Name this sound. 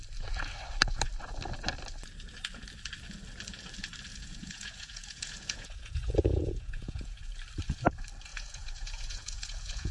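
water splash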